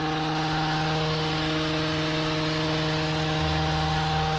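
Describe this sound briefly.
Two-stroke gas hedge trimmer running steadily at full throttle while trimming overgrown shrubs.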